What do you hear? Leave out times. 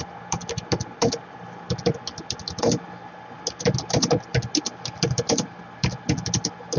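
Typing on a Gateway laptop's built-in keyboard.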